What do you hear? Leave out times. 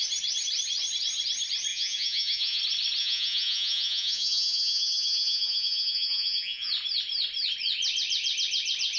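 Timbrado español canary singing without pause.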